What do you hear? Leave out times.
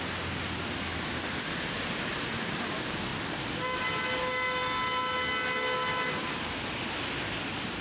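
Steady hiss of rain and traffic on wet streets.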